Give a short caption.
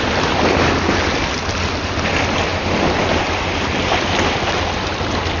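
Sea waves washing and breaking against a rock, as a steady wash with a few sudden louder splashes.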